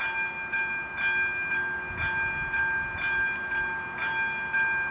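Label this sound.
crossing bell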